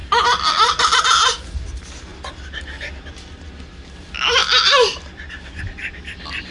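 A young child laughing in two bursts of quick, high-pitched laughs: about a second's worth near the start, and a shorter one about four and a half seconds in.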